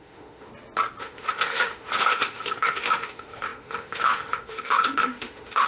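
Small hard pieces rattling and clinking inside a handheld plastic container, in quick irregular clicks that start about half a second in, as the container is shaken and rummaged.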